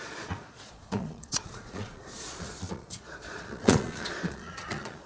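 A few quiet clicks and knocks of hands working a clothes dryer's sheet-metal back panel into place, the sharpest about four seconds in.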